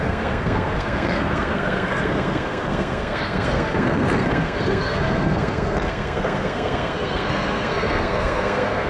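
Outdoor ambience with wind buffeting the microphone and distant, indistinct voices of players, a little louder about three and a half seconds in.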